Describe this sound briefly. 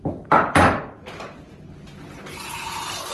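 Water running from a tap in two steady stretches, with a brief stop between them.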